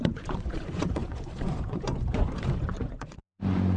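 Irregular knocks and water splashes on a jet ski with wind hiss, as a small live fish is handled. After an abrupt cut near the end, a jet ski engine runs with a steady low drone as the craft travels.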